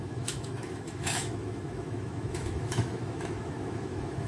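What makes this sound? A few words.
spoon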